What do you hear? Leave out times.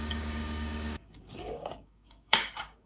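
Steady machine hum, with metal tongs scraping and clicking against the air fryer basket as baked croissants are lifted out.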